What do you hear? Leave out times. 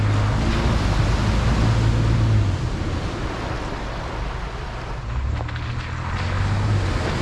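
A four-wheel drive pushing through a deep water hole.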